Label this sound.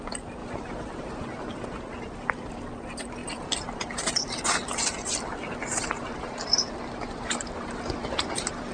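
cat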